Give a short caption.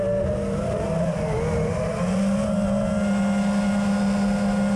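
Brushless motors and props of a 5-inch FPV racing quadcopter (iFlight Xing-E 2207 1800kv motors, Nazgul 5043 props) whining at full flight. Their pitch sags and climbs as the throttle changes, with a rough wind rumble underneath from air rushing over the onboard camera's microphone.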